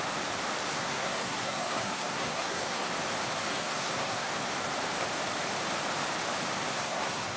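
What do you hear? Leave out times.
Steady rushing of flowing river water, an even hiss with no breaks.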